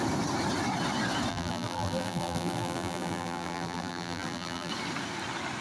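Sea waves breaking and washing up over a pebble beach: a steady surf noise that eases off a little in the second half.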